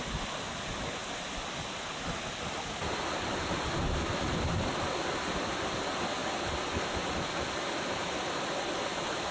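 Shallow jungle stream rushing over rocks, a steady wash of flowing water that gets a little louder about two and a half seconds in.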